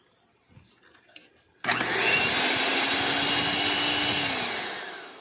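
Electric hand mixer switched on about two seconds in, running steadily with its beaters in stiff-peaked egg-white meringue, then switched off, its pitch falling as the motor winds down near the end.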